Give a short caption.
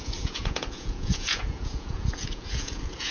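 Paperback picture book being handled and a page turned: light taps and clicks.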